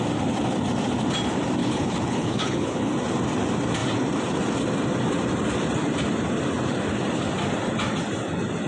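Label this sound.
freight train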